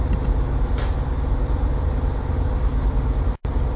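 Steady low background hum with a faint hiss, the room noise of the recording between narration, broken by a brief dead-silent dropout a little before the end.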